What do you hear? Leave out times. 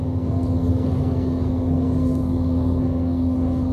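Steady low mechanical hum with a constant droning tone, unchanging throughout, from an unseen motor or appliance.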